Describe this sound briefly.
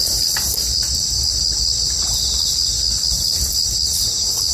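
Steady high-pitched insect chorus, a continuous fine trill of crickets, with scattered faint clicks.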